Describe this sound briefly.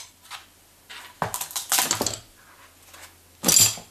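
Hand-tool handling sounds: plastic spring clamps being unclamped from a glued wooden block and set down, and the block being handled on a plastic sheet and cutting mat. The sound is a series of sharp clacks and knocks.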